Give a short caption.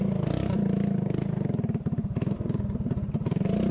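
Small single-cylinder four-stroke off-road engine running hard and revving up and down while riding a rough dirt trail, with rattling from the machine over the bumps.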